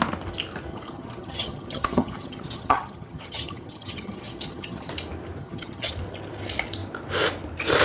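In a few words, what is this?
noodle slurping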